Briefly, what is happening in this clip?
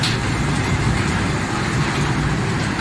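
Kiddie train ride running on its oval track: a steady low running noise from the wheels and drive, with a few light clicks.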